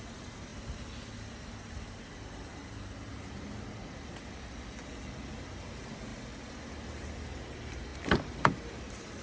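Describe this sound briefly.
Steady low rumble of a car, the Holden Calais idling.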